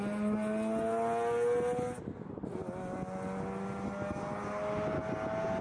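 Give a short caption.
A car's engine running hard on a race course, climbing in pitch through each gear and dropping at each shift, over and over.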